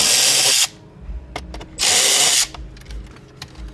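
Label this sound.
power ratchet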